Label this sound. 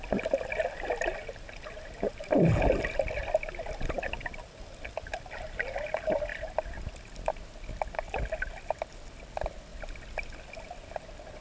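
water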